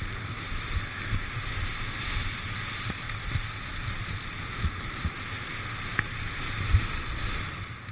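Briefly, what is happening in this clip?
Mountain bike descending a dirt-and-gravel trail at speed: tyres rolling and crunching over the surface, the bike rattling, and wind on the camera microphone.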